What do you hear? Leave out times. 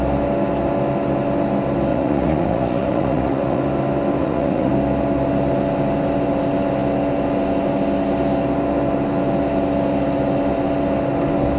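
Case 580C backhoe's engine running steadily, heard from inside the cab while the backhoe digs.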